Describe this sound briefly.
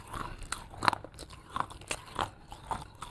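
Broken pieces of fired clay being bitten and chewed: many irregular, sharp crunches as the brittle fragments snap and grind between the teeth.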